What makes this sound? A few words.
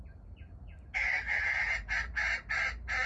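junglefowl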